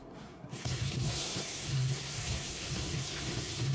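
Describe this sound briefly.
Kitchen tap water running into a stainless steel sink.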